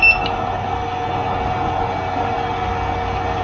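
Handheld infrared thermometer giving two short high beeps as its trigger is pulled to take a reading. Underneath, the steady hum of the water-cooling pump and bench power supply running.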